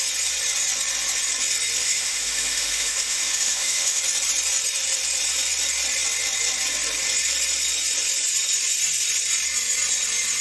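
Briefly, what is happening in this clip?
Angle grinder running steadily, its disc grinding rust and pitting off the steel blade of an old meat cleaver.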